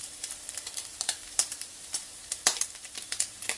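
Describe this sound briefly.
Diced bacon rashers frying in a non-stick fry pan.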